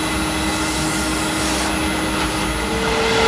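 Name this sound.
wood lathe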